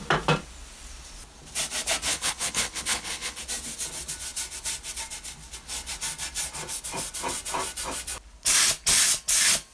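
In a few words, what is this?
paint spray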